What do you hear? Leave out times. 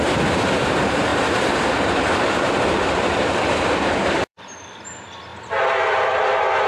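Freight cars rolling past with a steady rumble and the clickety-clack of wheels over rail joints. After a cut, a Norfolk Southern diesel locomotive sounds its multi-note air horn in four blasts, long, long, short, long: the grade-crossing signal, with the engine's low rumble underneath.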